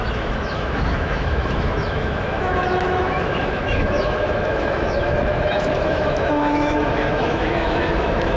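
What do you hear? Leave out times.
Open-air background noise at a cricket ground: a steady hiss with faint distant voices and a wavering hum.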